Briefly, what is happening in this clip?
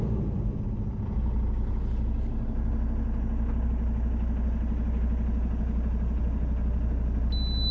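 Diesel engine of a 2018 International LT625 semi truck tractor idling, heard from inside the cab as a steady low rumble.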